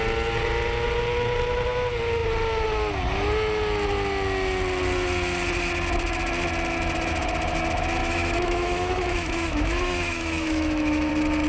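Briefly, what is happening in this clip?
Yamaha R6 sportbike's inline-four engine running hard at high revs.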